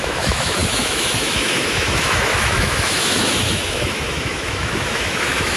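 Gusty wind buffeting the microphone with uneven low rumbles, over small lake waves washing onto a sandy shore.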